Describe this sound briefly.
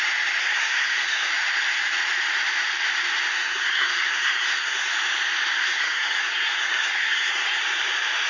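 Muddy floodwater rushing in a flash-flooded stream: a loud, steady rush of churning water.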